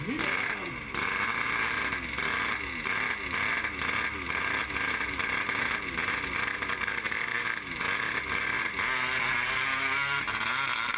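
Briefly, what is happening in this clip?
Small two-stroke pocket-bike engine of a motorised beer-crate racer, heard close up from on board, revving high and dropping back again and again as it accelerates and slows through tight tyre chicanes.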